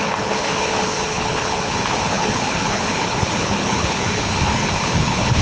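Miniature live-steam locomotive standing and hissing steam steadily, with a couple of faint clicks.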